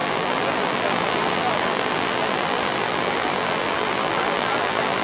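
Floodwater rushing and spilling over an edge: a steady, unbroken noise of running water.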